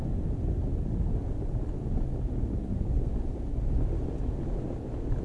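Toyota FJ Cruiser driving slowly over a snow-covered trail: a steady low rumble of vehicle and tyres mixed with wind buffeting the camera's microphone.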